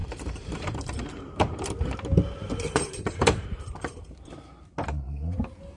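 A bunch of keys jangling, with several sharp metallic clicks as a key is taken out and used on a door.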